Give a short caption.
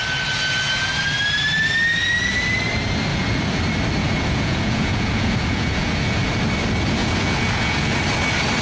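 Boeing 747-400F freighter's four jet engines spooling up for takeoff.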